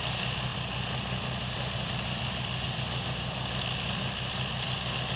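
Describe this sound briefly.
Avro Lancaster bomber's Rolls-Royce Merlin V12 engines running steadily on the ground with the propellers turning, a loud, even, deep drone.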